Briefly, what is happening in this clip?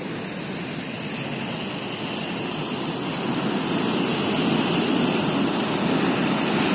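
Rain-swollen river rushing and churning in white, turbulent water.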